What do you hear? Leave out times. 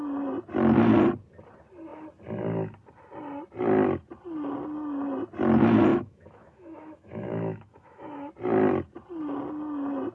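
Rhinoceros calling over and over.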